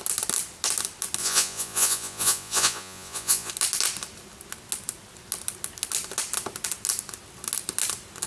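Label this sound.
campfire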